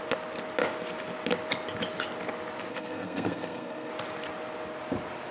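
Knife and fork clicking and scraping against a plastic takeout tray while cutting a waffle: a series of light, irregular clicks, the sharpest about a second in, over a faint steady hum.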